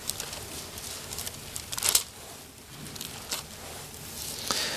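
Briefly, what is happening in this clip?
A congregation turning the thin pages of their Bibles: scattered short paper rustles and crackles over a low, steady room hum.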